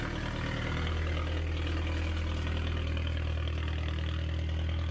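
Car engine running steadily at low revs as the car pulls slowly away, a little louder from about a second in.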